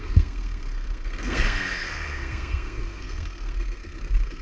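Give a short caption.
Dirt bike engine revving up and dropping back again and again as the throttle opens and closes over the trail, with scattered clattering knocks from the bike over rough ground.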